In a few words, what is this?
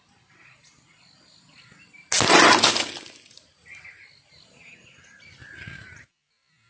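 air pistol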